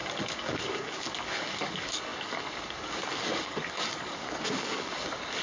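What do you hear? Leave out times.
A knife cutting onion on a board.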